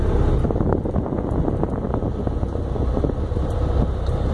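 Steady low rumble of a semi-truck's diesel engine and road noise, heard inside the cab.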